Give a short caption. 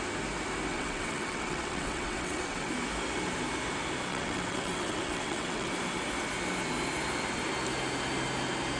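GWR Hitachi IET (Class 800/802) train at the platform, giving off a steady drone with a low hum and thin high whines that rise slowly in pitch.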